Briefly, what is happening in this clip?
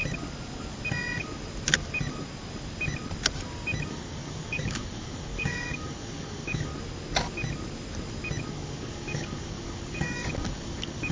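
Snapmaker 2.0 3D printer's stepper motors moving the toolhead in a series of short moves.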